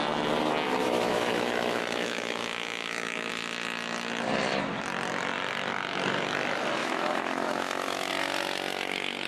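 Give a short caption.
Several classic racing motorcycles passing at speed, engines running hard, with overlapping engine notes rising and falling as the bikes go by and change gear.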